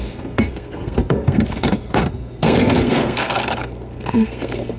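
A scoop of dry pet kibble being served: several sharp clicks and clinks of the scoop and bowl, then a rattling pour lasting about a second as the kibble falls into the bowl, with a few lighter clinks after.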